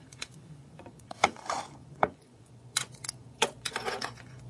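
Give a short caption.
Hands handling things on a glass-topped table: scattered sharp clicks and taps.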